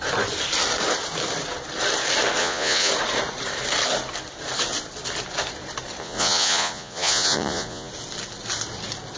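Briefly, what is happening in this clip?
Fabric cover of a Highcom 4SAS7 ceramic level IV armor plate being peeled and torn away by hand, with crunching and crackling of the cracked ceramic underneath, in irregular bursts.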